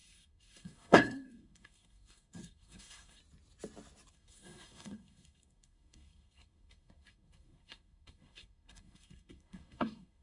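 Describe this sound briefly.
Gloved hands squishing and pulling apart soft cookie dough in a stainless steel bowl, faint rustles and small clicks. Later the dough is handled on a flour-dusted board, with two sharp knocks.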